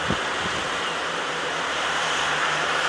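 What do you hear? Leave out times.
Steady rushing of stormy wind outdoors, swelling and easing.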